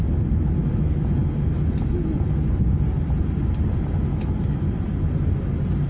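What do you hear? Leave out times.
Cabin noise inside a Boeing 787-8 airliner during the landing roll-out: a loud, steady low rumble of the jet engines, airflow and wheels on the runway, easing gradually as the aircraft slows.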